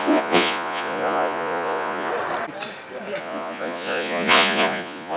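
A sword blade striking and cutting a plastic drinks bottle on a post: a sharp crack right at the start, with a second, smaller knock under a second later. Another sharp crack comes about four seconds in.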